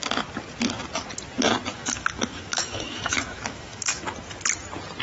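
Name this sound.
chewing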